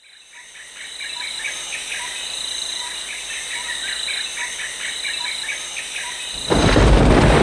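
Crickets and insects chirping, fading in from silence with a steady, quick chirping rhythm. About six and a half seconds in, a sudden loud crash of thunder breaks in as rain starts.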